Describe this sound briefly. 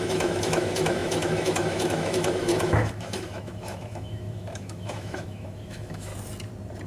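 Electric sewing machine stitching through layered felt in three runs.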